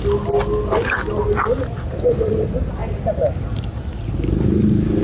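Long-tailed macaques giving short low calls and grunts, which grow louder and more continuous in the last second and a half. Two sharp clicks come in the first second, over a steady high insect drone.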